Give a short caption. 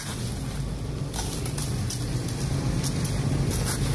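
Street ambience: a steady low hum of traffic, with a dozen or so short, sharp hissy scrapes scattered through it.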